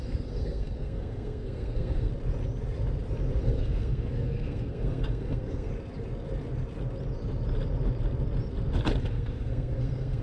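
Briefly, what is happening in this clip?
Steady low rumble of road and wind noise from a vehicle moving along a street, picked up by a low-mounted camera.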